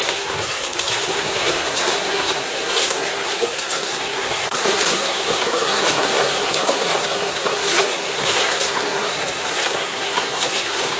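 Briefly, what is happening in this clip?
Choppy sea water splashing and slapping against a moving sea kayak, a steady rush with frequent small, sharp splashes.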